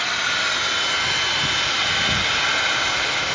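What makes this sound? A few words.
air pump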